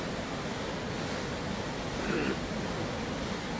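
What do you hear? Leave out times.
River cruise ship's propeller wash churning the water in a lock chamber as the ship pulls away under power: a steady rushing, churning noise.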